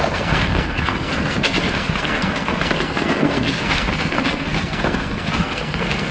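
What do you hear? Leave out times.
Mountain bike rolling over a dirt trail: a steady crunching, crackling rattle of tyres on dirt and debris, with rumbling wind noise on the microphone.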